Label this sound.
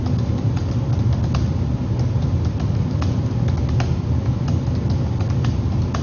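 keyboard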